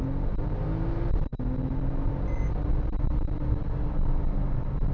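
Porsche 911 Turbo S's twin-turbo flat-six at full throttle, heard from inside the cabin: the revs climb, drop with a quick upshift of the freshly repaired PDK dual-clutch gearbox about a second in, then climb again and level off.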